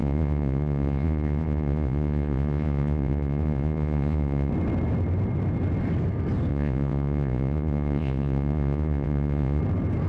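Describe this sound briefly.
Airbus A320 jet engines and airflow heard from inside the passenger cabin: a loud, steady rumble with a faint high whine running through it.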